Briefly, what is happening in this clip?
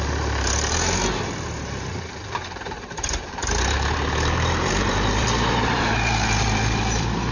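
Mahindra 415 DI tractor's diesel engine running under load as the tractor climbs over a dirt pile.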